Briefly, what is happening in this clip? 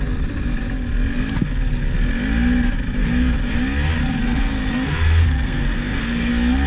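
Vehicle engine running under changing throttle, its pitch rising and falling.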